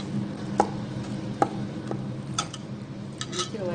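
Fish pieces coated in thick red masala being stirred and turned in a bowl, with about half a dozen sharp clicks of the pieces and utensil against the bowl over a steady low hum.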